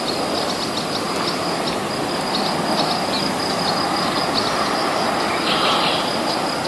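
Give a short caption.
Natural ambience: insects chirping steadily in rapid high ticks over a soft hiss.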